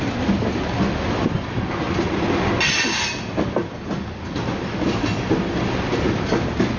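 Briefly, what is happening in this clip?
Covered hopper cars of a Norfolk Southern freight train rolling past, steel wheels clicking over the rail joints in a continuous rumble. A few brief high-pitched wheel squeals come through.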